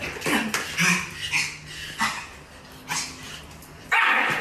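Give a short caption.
A small dog barking repeatedly in short, sharp barks.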